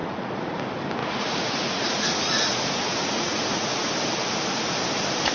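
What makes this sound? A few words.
river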